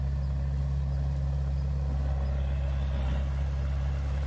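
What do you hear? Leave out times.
Komatsu D20A crawler bulldozer's diesel engine running steadily.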